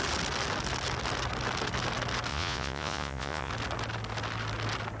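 Yamaha TMAX maxi-scooter's parallel-twin engine running at a steady cruise, under a loud, even rush of riding wind over the microphone.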